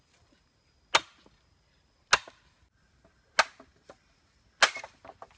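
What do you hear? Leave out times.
Machete chopping into a green bamboo stalk.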